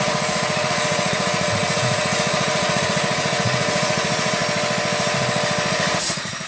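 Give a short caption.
A motor-driven machine running steadily, with a constant multi-tone whine over a dense mechanical noise.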